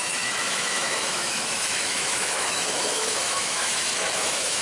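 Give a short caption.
Covered hopper cars of a freight train rolling past close by: steady clatter and rumble of steel wheels on the rails, with thin squealing tones coming and going.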